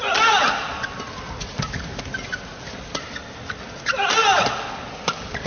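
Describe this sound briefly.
Badminton rallies: rackets striking a shuttlecock in sharp, irregular clicks, with half a dozen short squeaks of shoes twisting on the hall floor.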